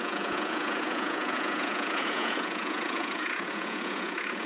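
Miniature toy tractor running steadily, a continuous engine-like hum with no breaks.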